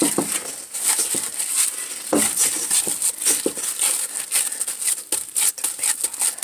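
Hands in thin plastic gloves kneading bread dough in a stainless steel bowl: irregular crinkling of the gloves as the dough is worked, with one sharper knock about two seconds in.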